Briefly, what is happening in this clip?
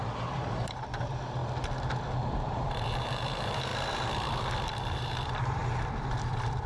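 Bicycle ride over rough, cracked concrete heard from a handlebar-mounted camera: a loud steady rumble with frequent rattles and knocks as the bike jolts over the bumps.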